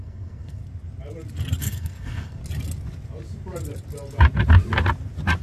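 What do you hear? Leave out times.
A bunch of keys jangling and clicking as a lock on a wooden storage lid is worked.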